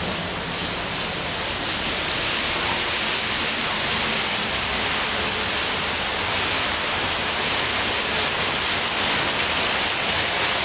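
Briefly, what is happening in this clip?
Steady hiss of heavy rain falling and splashing on wet ground.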